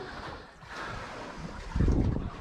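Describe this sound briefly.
Wind on the microphone and water moving against the hull of a small boat at sea, a steady noisy wash.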